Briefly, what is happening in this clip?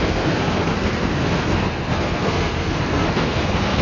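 Wind buffeting the microphone on a moving motorcycle, over the steady hum of a small motorcycle engine.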